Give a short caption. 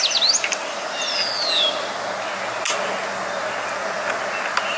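Handling of a Hatsan BullBoss air rifle's action after loading its magazine.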